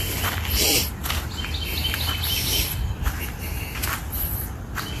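Woodland ambience with a steady low rumble, a brief rustle about a second in, and a faint, thin, high bird call partway through.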